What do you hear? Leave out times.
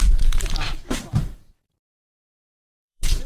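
Foil trading-card pack wrappers crinkling as the packs are handled and moved.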